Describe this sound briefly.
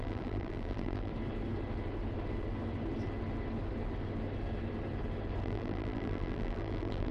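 New Holland TR70 combine running steadily under load while harvesting, its engine and threshing machinery heard from inside the cab as a loud, even drone with steady high whines on top.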